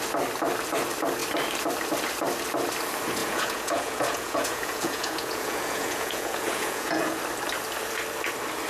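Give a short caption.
Peanut oil sizzling and bubbling steadily around two masa quesadillas deep-frying in a pan.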